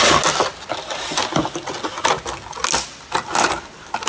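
Hard plastic model-kit parts clicking and rattling in a clear plastic packing tray as they are handled, with a louder click about three seconds in.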